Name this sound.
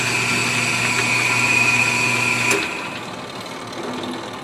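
washing machine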